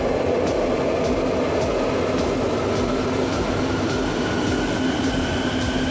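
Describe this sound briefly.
Quito Metro electric train pulling into an underground station, its wheels rumbling loudly on the rails.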